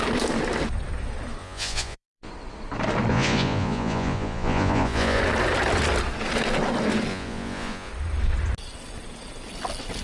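Mountain bike riding fast down a dirt flow trail, heard from a camera on the bike or rider: a steady rumble of tyres and trail noise with scattered sharp knocks and rattles from the bike. The sound cuts out briefly about two seconds in.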